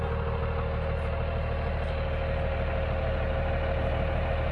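Second-generation Dodge Ram's 12-valve Cummins inline-six diesel idling steadily as the truck creeps up onto a trailer.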